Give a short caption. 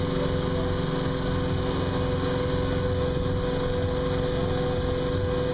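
Motorboat engine running at a steady cruising speed, a constant drone that does not change in pitch, with the churning of the wake behind the boat.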